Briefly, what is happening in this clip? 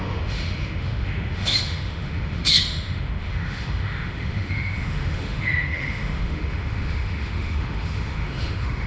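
Crows cawing and other birds calling on and off.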